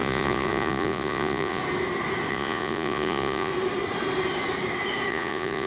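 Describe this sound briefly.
LNER express trains.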